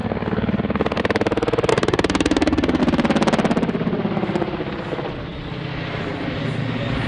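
Kamov Ka-52 attack helicopter flying past: the rapid chop of its coaxial rotors swells to its loudest two to three seconds in, dropping in pitch as it passes, then eases off.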